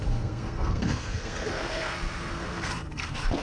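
1/5-scale ARRMA Kraton 8S RC monster truck with a Hobbywing 5687 brushless motor driving over dirt some way off, with a faint steady motor whine in the middle of the stretch. Two sharp knocks, one at the start and one about half a second in.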